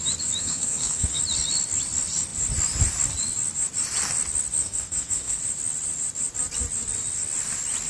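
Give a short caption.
Outdoor ambience: birds chirping, with gusts of wind rumbling on the microphone.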